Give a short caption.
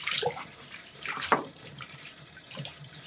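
Kitchen tap running into a stainless steel sink while a wooden bowl is rinsed and rubbed by hand, with small splashes throughout.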